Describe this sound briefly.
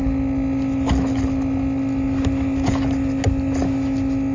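A steady electrical hum, with a few faint clicks and scrapes of fingers fitting a small spring clip over a heater-flap cable end on its metal bracket.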